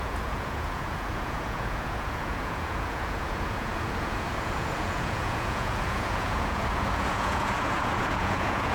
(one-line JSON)
{"title": "berlin wall of sound-axel springer building. j.dickens 140909", "latitude": "52.51", "longitude": "13.40", "altitude": "35", "timezone": "Europe/Berlin"}